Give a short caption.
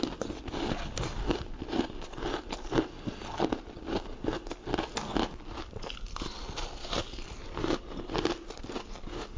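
A person biting into and chewing clumps of crumbly purple ice.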